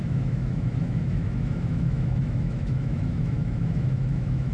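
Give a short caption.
Steady, loud low drone of a ship's engine, with faint higher hum tones over it.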